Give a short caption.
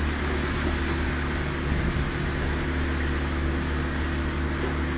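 An engine or motor running steadily, a deep even drone that holds one pitch without revving.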